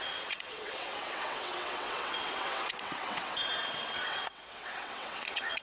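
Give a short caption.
Wind chime clinking and tinkling now and then: scattered light metallic strikes and short ringing tones over a steady rustle of wind.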